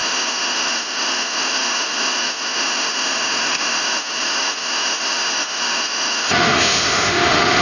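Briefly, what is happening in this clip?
Belt grinder running with a steady whine while a small wooden strop piece is ground on its abrasive belt.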